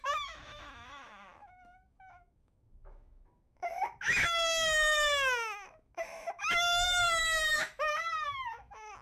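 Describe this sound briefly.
An 8-month-old baby crying.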